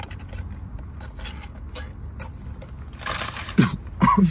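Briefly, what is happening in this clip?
A man speed-eating: quiet sipping through a straw and chewing.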